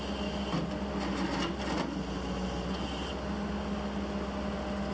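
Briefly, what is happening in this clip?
ASV PT-70 compact track loader's diesel engine running steadily with a constant hum.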